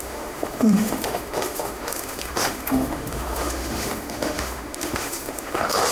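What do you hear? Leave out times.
Close-miked eating: wet chewing, lip smacks and small clicks as vegetables and omelette are eaten.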